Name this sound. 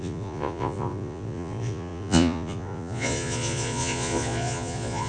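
pouring liquid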